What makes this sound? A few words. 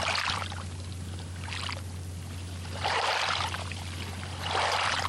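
water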